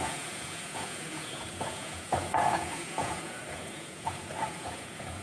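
Wooden spatula stirring and scraping a thick onion and spice masala around a nonstick frying pan, over a soft steady sizzle as the spice powders cook with a little water. A few short scrapes and knocks of the spatula, the loudest a little past the middle.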